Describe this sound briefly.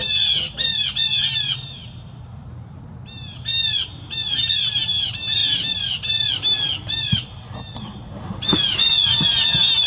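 Blue jay giving its harsh "jay" call over and over in quick runs of several notes.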